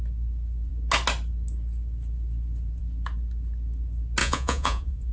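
Light hard clicks of a makeup brush tapped against a plastic powder compact: two close together, then a quick run of four about three seconds later, over a steady low hum.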